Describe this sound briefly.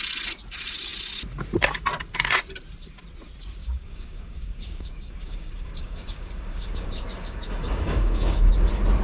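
Small handheld rotary tool with a long thin bit whining as it bores into a wooden knife handle, its pitch dipping and rising under load.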